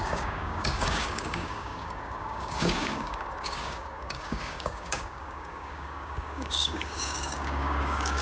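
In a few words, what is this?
kitchenware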